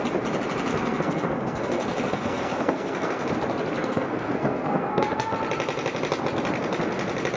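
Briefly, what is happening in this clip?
Paintball markers firing in rapid, nearly continuous strings from several players at once, the shots overlapping into a dense clatter, with voices shouting over it.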